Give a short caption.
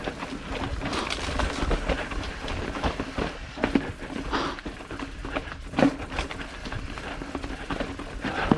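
Mountain bike riding over rough trail: wind buffeting the microphone and tyre noise, with frequent sharp knocks and rattles from the bike over bumps.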